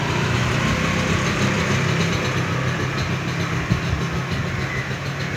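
Steady low mechanical hum over a constant hiss, with one brief knock about three and a half seconds in.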